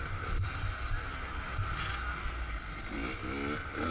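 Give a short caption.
Minibike engine running at low speed, with wind rumble on the microphone.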